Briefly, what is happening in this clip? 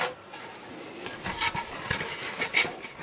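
Foam blocks being handled and laid back onto a wooden work table: a string of light knocks and rubbing sounds.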